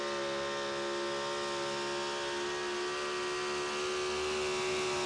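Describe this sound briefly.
Super Stock 4x4 pulling truck engine.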